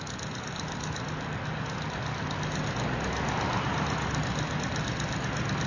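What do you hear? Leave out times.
Steady low mechanical rumble with an even hiss, like an idling engine or machinery ambience.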